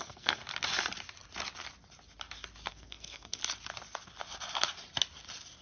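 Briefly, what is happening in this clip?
Paper rustling and crinkling as the stiff, aged pages of a handmade junk journal are turned and loose tucked papers are pulled out and handled.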